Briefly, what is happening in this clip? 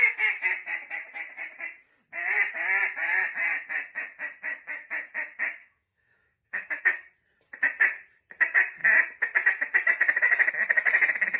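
A mouth-blown duck call imitating a live hen mallard's quacking.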